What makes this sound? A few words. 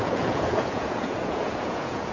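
waves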